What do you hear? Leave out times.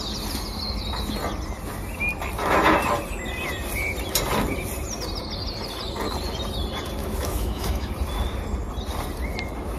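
Small birds chirping, with several short falling trills, over a low steady background hum.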